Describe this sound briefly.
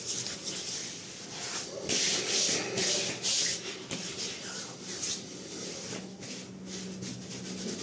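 Hands patting and rubbing aftershave into freshly shaved skin.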